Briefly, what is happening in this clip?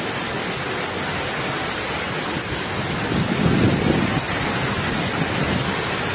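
Heavy monsoon rain falling steadily, a dense hiss.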